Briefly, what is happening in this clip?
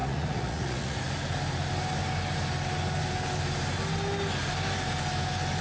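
Liebherr 964 hydraulic excavator's diesel engine running steadily under digging load, with a steady whine over the low drone.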